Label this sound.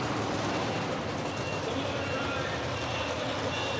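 truck engine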